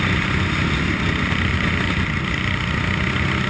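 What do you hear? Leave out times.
Motocross dirt bike engine running hard through a lap, revving up and dropping off again and again with the throttle and gear changes.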